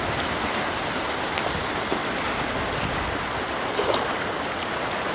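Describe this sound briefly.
Shallow tidal water sloshing and rushing around a wader's legs and hands as he works a net bag in it, with a few light splashes.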